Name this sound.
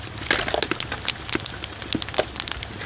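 prawn crackers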